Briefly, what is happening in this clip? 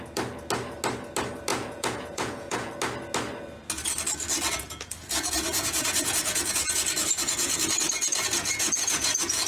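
Hammer blows driving a glued wooden wedge into a hatchet's eye.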